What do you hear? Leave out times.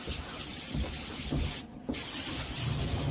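Compressed-air spray gun hissing steadily as it sprays coating onto a column.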